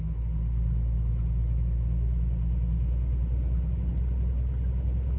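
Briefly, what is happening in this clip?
Steady low drone of a truck's engine and road noise heard from inside the moving cab.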